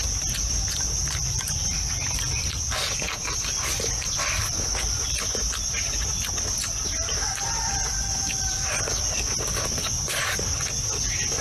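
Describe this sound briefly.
Steady, high-pitched drone of insects chirring outdoors, with close chewing sounds and chopsticks clicking against a bowl. A few brief calls from a bird or hen come through now and then.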